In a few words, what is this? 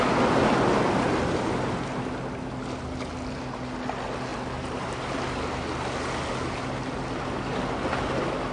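ocean waves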